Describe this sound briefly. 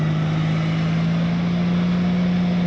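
A vehicle engine running under way.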